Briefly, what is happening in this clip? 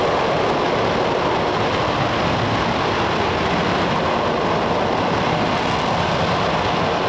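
RS-25 liquid-fuel rocket engine firing on a test stand: a loud, steady rushing noise of the exhaust that holds evenly without breaks.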